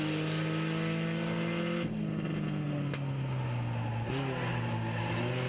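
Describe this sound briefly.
Mini stock race car's four-cylinder engine at racing speed, heard from inside the cabin. It is held at high revs down the straights.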